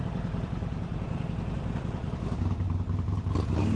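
Harley-Davidson Sportster XL1200X's air-cooled V-twin idling with a steady, pulsing rumble, alongside a second motorcycle's engine. The rumble grows louder and deeper about two and a half seconds in.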